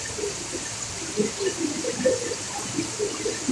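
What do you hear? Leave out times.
Heavy rain pouring down steadily, with water streaming off a roof edge.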